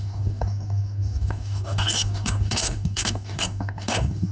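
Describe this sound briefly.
A metal fork clinking and scraping against a stainless steel bowl of fried noodles, in irregular bursts, over a steady low hum.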